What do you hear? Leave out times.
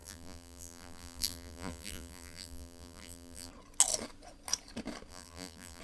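A person biting and chewing a crunchy tortilla chip.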